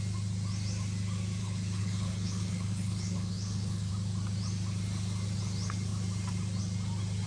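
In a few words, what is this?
hum and chirps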